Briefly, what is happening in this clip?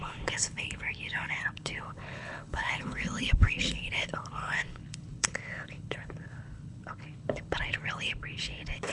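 A girl whispering close into a microphone.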